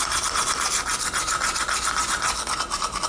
Sound effects > Human sounds and actions
Brushing teeth
A person brushing the teeth.
brush, teeth, tooth